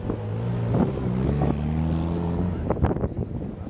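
A classic car's engine pulling away at low speed, its note rising about a second in, then holding steady before dying away just before three seconds in. Crowd voices follow near the end.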